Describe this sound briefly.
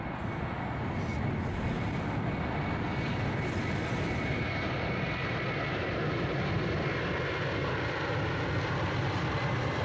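Boeing 767-300ER's Pratt & Whitney PW4000-94 turbofans spooling up to takeoff thrust.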